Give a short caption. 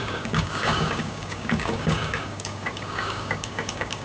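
Atari 2600 Boss joystick clicking irregularly as its stick is worked around by hand, a scatter of short, sharp clicks from the stick and its switches.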